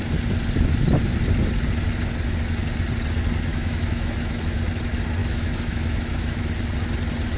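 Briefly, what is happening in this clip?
Vintage tractor engines running steadily at idle, a constant low hum.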